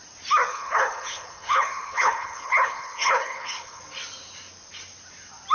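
A dog barking: a quick run of about six sharp barks, a pause, then another bark near the end.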